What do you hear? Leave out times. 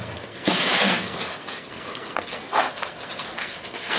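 A man murmuring a few low, indistinct words, with short scuffs and rustles of movement in between, in a small reverberant concrete room.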